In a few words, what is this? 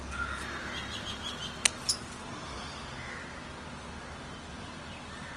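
pruning shears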